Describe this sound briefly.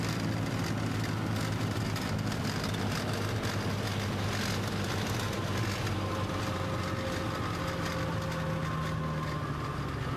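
Floatplane's piston engine and propeller running steadily as it taxis on the water, heard from inside the cabin.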